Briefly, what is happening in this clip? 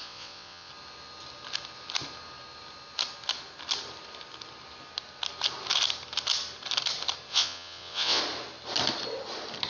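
Rubik's cube being turned by hand, its plastic layers clicking as they snap round.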